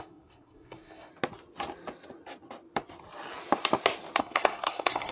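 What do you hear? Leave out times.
Hands handling a Hot Wheels 5-pack's cardboard box and clear plastic window.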